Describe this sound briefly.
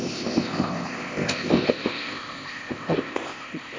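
JetCat P-180 turbine of a BVM Ultra Bandit RC jet at low power as the model lands and rolls out on grass.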